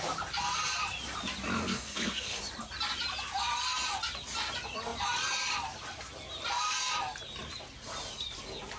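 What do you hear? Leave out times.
Chickens clucking again and again in short calls.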